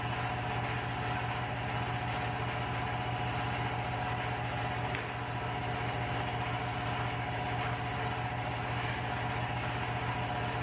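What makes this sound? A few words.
vacuum pump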